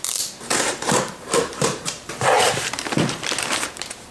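Cardboard shipping box opened by hand: flaps pulled apart and packing inside rustling, a run of short scrapes and clicks with one sharp knock about three seconds in.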